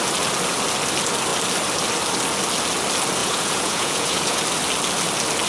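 A steady, even hiss like light rain, with faint light ticks of a knife slicing red chillies on a wooden cutting board.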